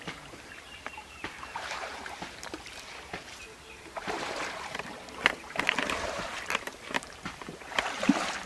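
Water sloshing and splashing, louder and busier from about halfway in, with scattered voices.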